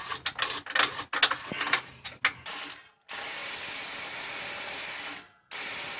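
Ratcheting wrench clicking irregularly as a nut on the new lower control arm is run down. Then comes a steady hiss that starts and stops abruptly, twice, with a short break between.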